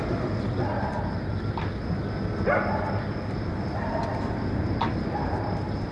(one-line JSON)
{"title": "Marina Kalkan, Turkey - 915d distant dog fight", "date": "2022-09-22 06:20:00", "description": "Recording of a distant dog fight in the early morning\nAB stereo recording (17cm) made with Sennheiser MKH 8020 on Sound Devices MixPre-6 II.", "latitude": "36.26", "longitude": "29.41", "altitude": "6", "timezone": "Europe/Istanbul"}